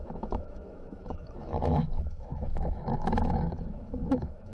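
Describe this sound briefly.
Underwater.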